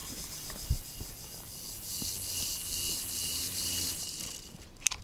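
A spinning reel being cranked, winding line onto the spool: a steady whirr with a faint high whine that stops a little before the end, followed by a couple of sharp clicks.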